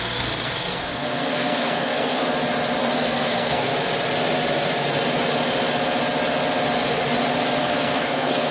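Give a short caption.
Belt grinder running, with a steel knife blank pressed against the abrasive belt: a steady grinding hiss over the machine's motor hum.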